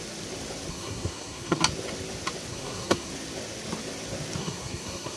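Small precision screwdriver working screws out of a toy pistol: a few light, sharp clicks spread through the middle, the sharpest about two seconds in, over a low steady room noise.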